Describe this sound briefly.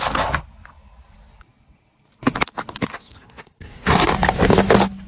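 A car tyre running over and crushing things in a quick series.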